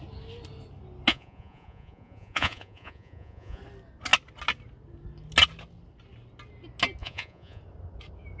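A series of sharp knocks, about seven, coming at uneven intervals over a low steady rumble.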